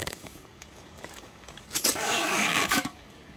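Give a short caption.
A zipper on a fabric storage cover being pulled.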